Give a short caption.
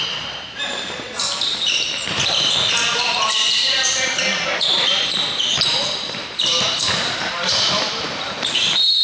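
Indoor basketball game in a gym: a basketball bouncing on the hardwood, with players' voices echoing around the hall.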